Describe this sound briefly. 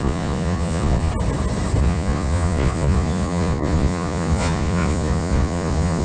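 Steady rushing hiss of a running passenger train, with wind and wheel-on-rail noise and a few faint clicks, heard from the side of the coach.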